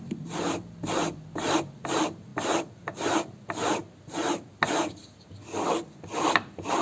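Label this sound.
knife strop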